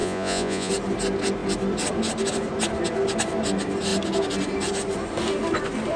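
Pen drawing on paper: a fast run of short, scratchy strokes as hair lines are inked, over a faint steady hum.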